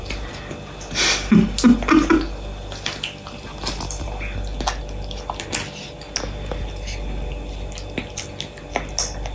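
Baby hamadryas baboon chewing cherry tomatoes, with soft wet mouth smacks and small clicks scattered throughout. A few louder short sounds come close together between about one and two seconds in.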